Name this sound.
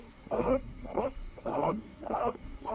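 guinea pig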